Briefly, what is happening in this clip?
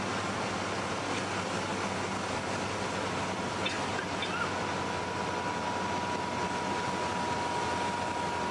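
Cabin noise of a Cessna 172N Skyhawk on final approach: its Lycoming O-320 four-cylinder engine and propeller running steadily under a rush of air.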